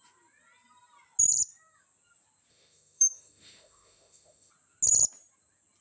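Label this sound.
hanging parrot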